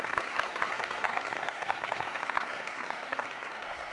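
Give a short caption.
Large arena audience applauding, a dense patter of thousands of hands.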